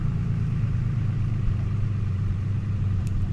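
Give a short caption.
Vehicle engine running under load during a winch recovery of a stuck pickup, its revs stepping up and down.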